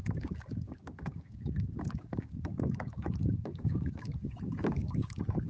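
Water lapping and splashing irregularly against a kayak hull, with wind buffeting the microphone.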